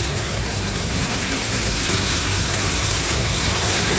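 Jalebi batter frying in hot oil in a small non-stick pan: a steady sizzle.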